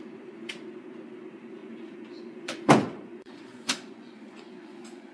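An interior panel door being opened: a few light clicks, then a heavy knock of the door about two and a half seconds in and another sharp click a second later, over a steady low hum.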